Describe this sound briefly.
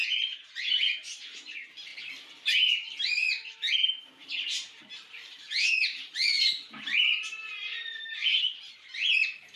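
A flock of small cage birds in an aviary, finches and budgerigars among them, chirping and calling continually: a busy run of short, quick, high calls with only brief pauses.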